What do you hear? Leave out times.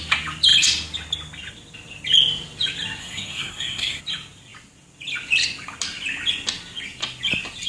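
Budgerigar chirping quietly: a steady stream of short chirps, clicks and warbled notes, with a few louder, sharper clicks here and there.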